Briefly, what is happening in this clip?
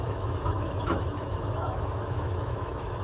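Tomato risotto simmering in a frying pan on a gas hob and stirred with a wooden spoon, over a steady low rumble.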